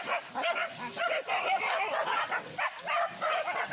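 Pig-hunting dogs barking and yelping in the undergrowth, a quick run of high yaps about three a second.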